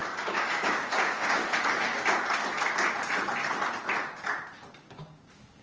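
Audience applauding, a dense patter of many hands clapping that dies away about four to five seconds in.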